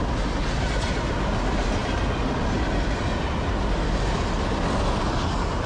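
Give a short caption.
Norfolk Southern freight train's loaded container cars rolling past at speed close by: a steady, loud noise of steel wheels on rail with faint, irregular clicks over the rail joints.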